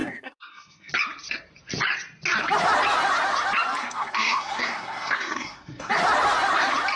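French bulldog puppy yapping and barking in short repeated bursts at its own reflection in a mirror.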